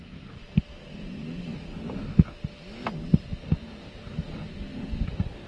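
Dirt bike being wrestled through a rocky gully: irregular sharp knocks and clacks of the bike and its plastics striking the rocks, about half a dozen, over a faint low hum.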